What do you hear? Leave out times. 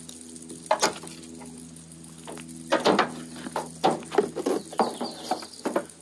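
Handling noise from a solar panel's cable being worked at a car door window.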